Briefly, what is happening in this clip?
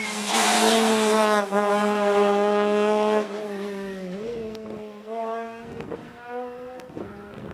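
Rally car engine revving hard through the gears on a winding tarmac stage, rising and falling in pitch in three loud waves as the car works through the bends.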